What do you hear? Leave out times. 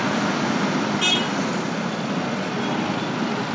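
Busy street traffic of many motorcycles and scooters running and creeping along in a crowd, a steady din of small engines and street noise.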